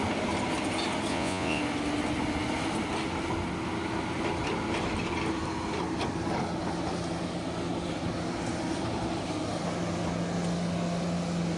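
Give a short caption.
Komatsu PC300 hydraulic excavator running loud and steady, its diesel engine and machinery clattering with scattered metallic clicks.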